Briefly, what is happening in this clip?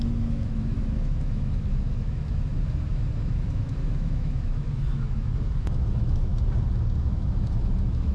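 Steady low rumble of engine and road noise inside the cabin of a moving long-distance coach.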